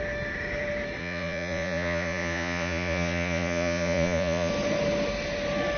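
Steady whine of a running motor, one constant tone over a wash of noise, as from car wash machinery.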